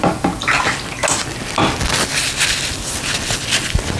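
Painting supplies being handled at a work table: a few light clicks and knocks, with short swishing water sounds.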